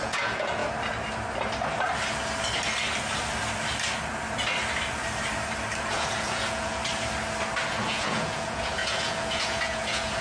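Scattered light clicks and clinks of an oyster knife against shells and of dishes, over a steady kitchen hum with a faint whine.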